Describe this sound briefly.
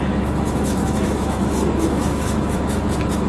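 Quick, light scratching and rubbing of a tool on a phone's circuit board around the exposed IC pads, many short strokes, over a steady electrical hum from the workbench equipment.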